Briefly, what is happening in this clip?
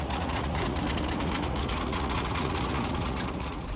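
Formula 5000 racing car's 5-litre V8 engine idling loud and close.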